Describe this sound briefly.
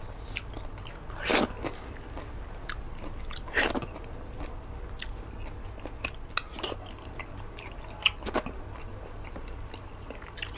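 A man chewing fish-head meat in curry sauce eaten by hand, with wet mouth smacks and clicks at irregular intervals, a few of them louder.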